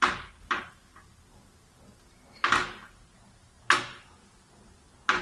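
A metal spoon knocking against the cooking pan five times, spaced out, as spices are stirred into the gravy.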